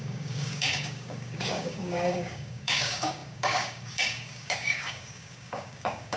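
Metal spatula scraping and tapping against an aluminium wok, stirring chili, tomato and shallot paste that is sizzling lightly in hot oil. The strokes start about half a second in and come irregularly, about one or two a second.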